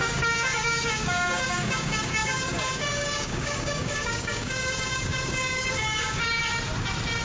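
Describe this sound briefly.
Telolet bus horns, multi-tone air horns on tour buses, playing quick tunes of short stepped notes.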